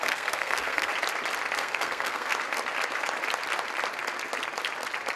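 A roomful of people applauding: many hands clapping together in a dense, steady patter.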